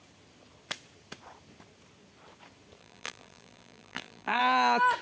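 A few scattered sharp taps as bare hands and feet land on paper sheets laid on packed dirt, then near the end a voice calls out once in a short, held cry.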